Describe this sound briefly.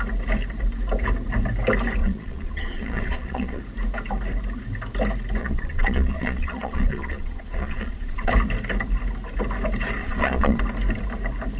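Water slapping and splashing against the hull of a small motorboat, over a steady low wind rumble on the microphone.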